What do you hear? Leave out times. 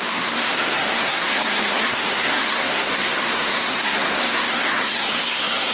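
Steady rush of a small waterfall and a rocky stream pouring into a pool, an even unbroken noise of water.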